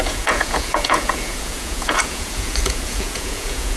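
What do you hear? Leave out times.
Screwdriver turning small machine screws into a CPU cooler's mounting bars on a motherboard.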